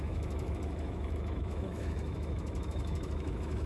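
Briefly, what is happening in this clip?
Fishing boat's engine idling, a steady low rumble.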